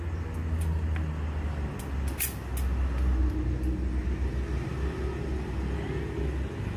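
Low, steady rumble of a nearby motor vehicle engine running, with faint pitched engine tones in the second half. A single sharp click sounds about two and a half seconds in.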